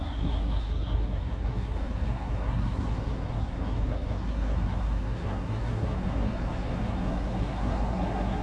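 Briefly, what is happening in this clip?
City street traffic on wet roads: a steady noise of cars passing with tyre hiss and a low rumble.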